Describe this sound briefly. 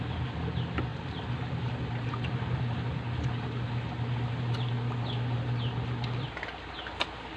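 A rooster crowing in the background.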